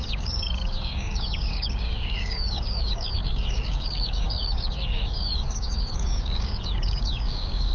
Tempelhofer Feld, Berlin - skylarks and others
sunset, open meadows with high grass, Eurasian skylarks (Alauda arvensis), common kestrel (Falco tinnunculus), corn bunting (Emberiza calandra) among others. People passing-by. Various anthropophonic sounds in the distance.
(SD702, MKH8020)